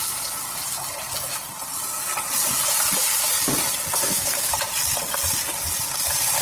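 Beer poured from a bottle into a hot stainless steel pot, sizzling steadily as it hits the pan juices, with a few light knocks partway through.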